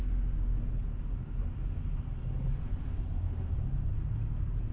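Steady engine and road rumble heard inside the cab of a truck cruising at highway speed while towing a boat trailer.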